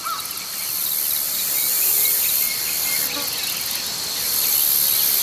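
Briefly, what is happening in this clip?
Tropical forest ambience: a steady high insect drone with stretches of pulsing buzz.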